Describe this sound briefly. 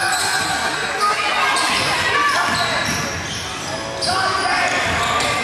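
Indoor gym court sound: basketballs bouncing on a hardwood floor under the chatter and calls of many players.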